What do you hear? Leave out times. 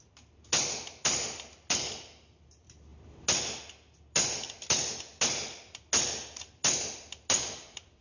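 .22 long rifle AR-style short-barreled rifle with a 4-inch barrel firing semi-automatic: about two dozen sharp cracks.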